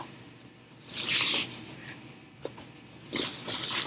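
Cloth flag being handled and bunched up by hand, its fabric rustling in two short bursts, about a second in and again near the end.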